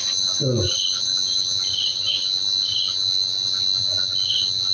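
Steady high-pitched chorus of crickets, with short chirps repeating every second or so. A brief voice is heard about half a second in.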